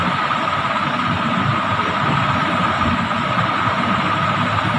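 Steady mechanical hum and whir with a constant thin whine, even and unbroken throughout: a running machine such as a motor or appliance in the room.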